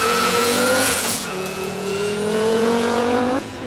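Audi S2 R hillclimb car's turbocharged five-cylinder engine at full throttle, accelerating hard through the gears. The pitch climbs, drops at an upshift about one and a half seconds in, climbs again and drops at another upshift near the end.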